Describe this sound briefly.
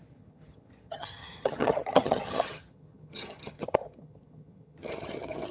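Phone handled and repositioned against a hard surface.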